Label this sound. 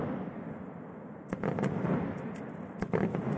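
fireworks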